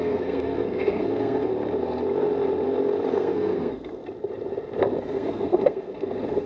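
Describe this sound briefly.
Off-road buggy engine running steadily under way.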